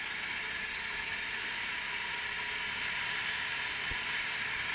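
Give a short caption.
A 390cc single-cylinder four-stroke kart engine running at speed through a lap, with a steady engine note.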